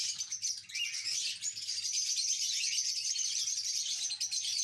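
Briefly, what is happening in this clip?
Lovebirds chattering.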